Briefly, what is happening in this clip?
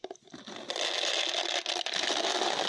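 Almonds poured from a plastic packet into a plastic storage container.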